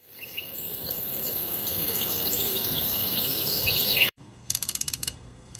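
Birds chirping over a steady high hiss of outdoor ambience, cut off abruptly about four seconds in. Then comes a quick run of small sharp clicks, about half a second long.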